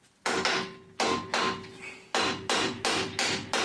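Hand hammer striking metal on an old Seagull outboard motor, knocking at stuck remnants. About ten blows come roughly a third of a second apart in two runs, with a short pause near the middle, and each blow leaves a brief metallic ring.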